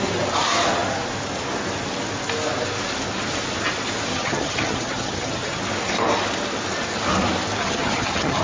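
Chicken thighs simmering in red curry and coconut sauce in a pan, a steady bubbling sizzle with a couple of sharp clicks, the loudest about six seconds in.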